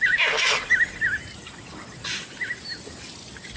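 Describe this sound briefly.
Vervet monkey alarm calls.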